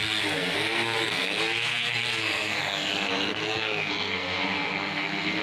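Six-rotor agricultural spray drone in flight: a steady propeller buzz whose pitch rises and falls several times as it manoeuvres, with a hiss above it, loudest about one and a half seconds in.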